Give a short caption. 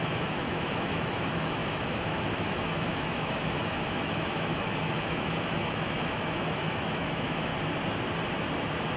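Steady flight-deck noise of an Airbus A320 taxiing with its engines at idle: an even rushing hiss of engine and air-conditioning airflow over a constant low hum.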